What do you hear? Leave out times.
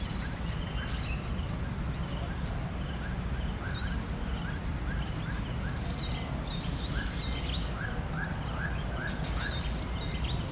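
Rural outdoor ambience.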